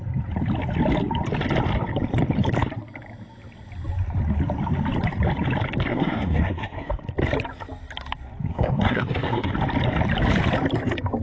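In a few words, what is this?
scuba bubbles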